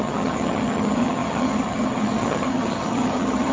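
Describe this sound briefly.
N700 series Shinkansen train rolling into a station and slowing along the platform.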